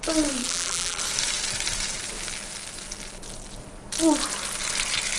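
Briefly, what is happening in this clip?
Baking soda and vinegar foaming over ice, a steady crackling fizz.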